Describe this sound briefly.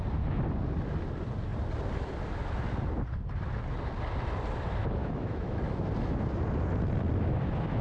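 Loud, steady wind buffeting on the microphone from fast downhill skiing, over the hiss of skis running on groomed snow.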